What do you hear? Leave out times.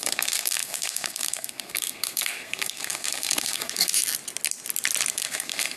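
Foil wrapper of a Donruss football card pack being torn open and crinkled by hand: an irregular run of crackles and rips with short pauses.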